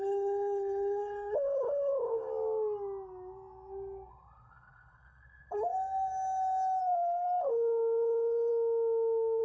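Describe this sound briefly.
Alaskan Malamute howling in response to an ambulance siren: four long, steady-pitched howls with short breaks between them, and a short one just before the last. The siren's rising and falling wail sounds faintly behind the first two howls.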